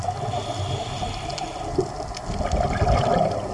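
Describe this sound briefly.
Scuba diver's regulator breathing underwater.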